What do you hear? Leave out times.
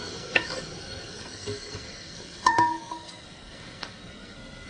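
Kitchenware being handled: scattered clinks and knocks of pots, lids, plates and utensils, some with a short metallic ring.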